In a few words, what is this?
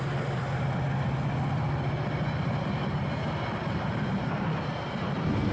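train horn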